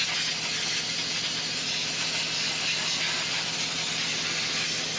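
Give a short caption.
Compressed-air blow gun on a red air hose giving a loud, steady hiss as it blows off the underside of the rear axle and suspension during cleaning.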